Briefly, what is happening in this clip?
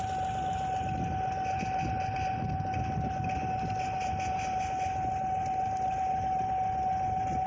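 Boat engine running steadily: a low rumble under a constant high-pitched whine that holds one pitch throughout.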